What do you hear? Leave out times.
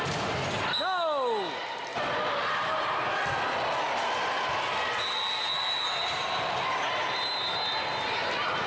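Indoor volleyball rally in a large gym: a steady hubbub of spectator voices, with thuds of the ball being hit and short squeaks from sneakers on the hardwood court.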